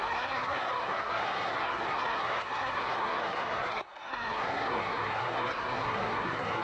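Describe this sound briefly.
Heavy six-wheel-drive truck's engine working steadily as it fords a river, over a loud, even rush of flowing and splashing water.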